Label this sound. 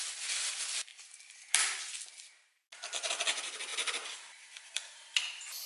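paper, pencil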